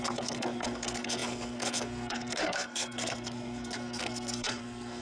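Light plastic and metal clicks, taps and knocks from hands working at a window air conditioner's front and control knobs, with a louder clatter a little before halfway, over a steady low electrical hum.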